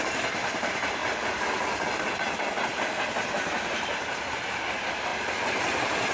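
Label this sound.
freight train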